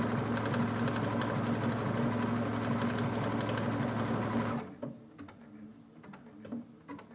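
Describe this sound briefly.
Brother XV Dream Machine beeping three short times as the endpoint is confirmed on its touchscreen.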